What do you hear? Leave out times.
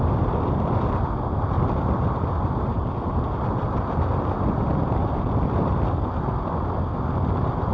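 Steady rush of wind and road noise from a moving motorbike, with the wind buffeting the microphone.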